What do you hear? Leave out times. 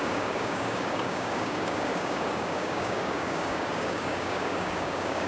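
A steady rushing noise with no speech, broken by a few faint sharp clicks.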